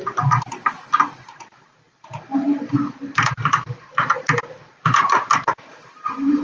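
Computer keyboard typing: quick runs of keystrokes in two spells, with a short pause between them about two seconds in.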